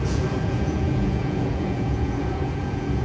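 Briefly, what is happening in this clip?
Sydney Trains Tangara double-deck electric train rolling along the platform: a steady rumble of wheels and motors with a faint steady whine.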